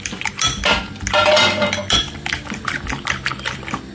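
Metal fork whisking beaten eggs with chopped peppers and onion in a ceramic bowl. It clinks irregularly against the bowl and sloshes the egg, loudest in the first half.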